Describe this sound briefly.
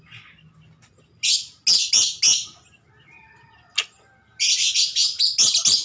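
Female Fischer's lovebird giving shrill, chattering calls in bursts separated by quiet pauses.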